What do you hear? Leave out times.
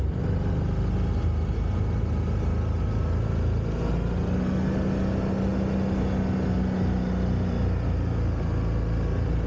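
Quad bike (ATV) engine running continuously under way, its pitch rising and falling with the throttle.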